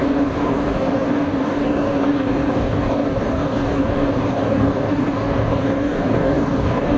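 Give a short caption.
Walking dragline's machinery running with a steady, unchanging drone and a strong low hum as the machine walks on its cam-driven walking shoes.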